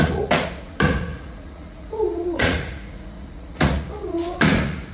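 Heavy chopping on a cutting board: about six sharp strikes at uneven spacing, with a short ring after each.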